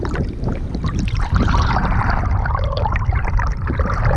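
River water splashing and gurgling right at the microphone of a camera held at the waterline, a dense wash of small splashes and drips with a low rumble underneath.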